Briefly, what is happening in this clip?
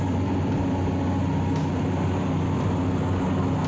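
Excavator's diesel engine running steadily under load, a loud continuous drone.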